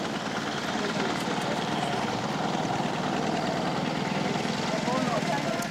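Indistinct voices over a steady, rapidly pulsing motor noise.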